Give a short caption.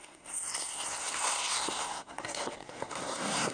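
Cardboard backing of a pack of mini erasers being torn open.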